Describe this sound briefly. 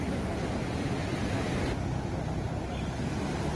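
Sea surf washing onto the beach in a steady rushing noise, with wind noise on the microphone.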